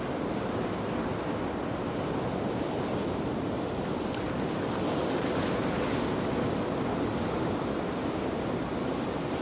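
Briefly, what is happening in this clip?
Ocean surf and waves washing steadily, with wind buffeting the microphone.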